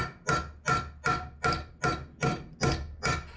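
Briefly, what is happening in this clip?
Hammer striking a steel punch to drive a seized bush out of a 1955 Fordson Major pedal clamped in a vice.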